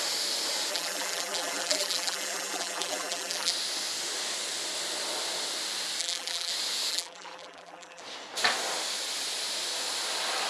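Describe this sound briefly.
Compressed-air paint spray gun hissing steadily as it sprays paint.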